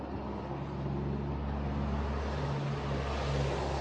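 A jeep's engine running as it drives along a wet road, with a steady low hum that grows gradually louder, over the hiss of tyres on the wet surface.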